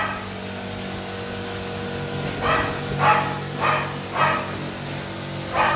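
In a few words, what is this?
dog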